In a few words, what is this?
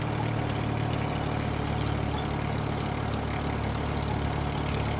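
engine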